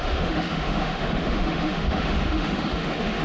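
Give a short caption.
Steady outdoor rushing noise, like a nearby stream or wind, with an uneven low rumble on the microphone and a few faint ticks.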